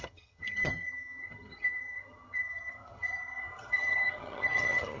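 Toyota LandCruiser 300 Series power tailgate closing: a steady high warning beep repeats about seven times while the tailgate motor's whine rises, holds and winds down about five seconds in. A low hum sets in near the end.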